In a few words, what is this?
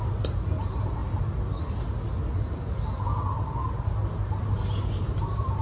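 insects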